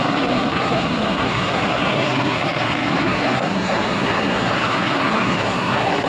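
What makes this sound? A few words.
tractor engine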